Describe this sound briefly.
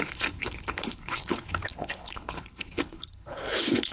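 Close-miked eating sounds: instant ramen noodles slurped and chewed.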